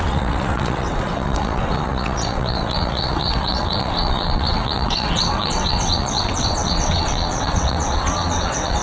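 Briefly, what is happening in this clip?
Birds calling over a low, steady outdoor rumble.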